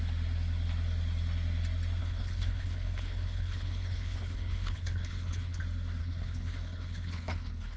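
Daihatsu Terios 4x4's engine running at low revs as the car pulls slowly away uphill, a steady low drone that fades about seven seconds in. Scattered small clicks sound over it.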